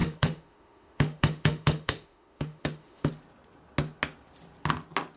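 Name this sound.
tapping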